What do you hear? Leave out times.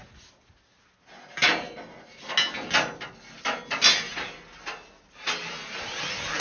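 Firebox grate shaker of a Soo Line 2-8-2 steam locomotive worked back and forth with a long bar: a string of irregular metal clanks and knocks.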